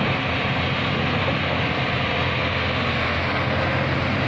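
Hyundai tracked excavator's diesel engine running steadily at an even pitch, a continuous low drone.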